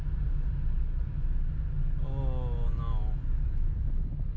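Steady low rumble of a car on the move, engine and tyre noise heard from inside the cabin. A brief wavering tone comes about halfway through.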